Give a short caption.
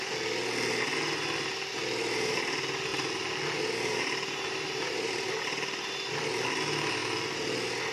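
A few light clicks.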